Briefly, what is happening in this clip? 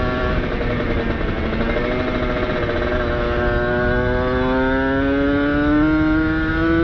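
Kawasaki Ninja RR two-stroke single-cylinder engine with an ABRT20 aftermarket exhaust, heard from on board while riding.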